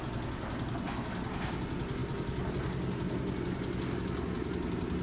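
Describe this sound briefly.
The concrete mixer's diesel engine runs steadily with an even knock.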